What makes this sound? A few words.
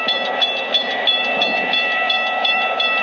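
crossing bell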